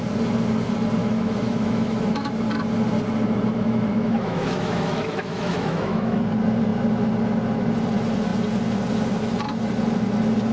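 Steady hum of a kitchen range hood fan, with chicken frying in a wok as it is stirred with a spatula; a brief rush of noise about four and a half seconds in.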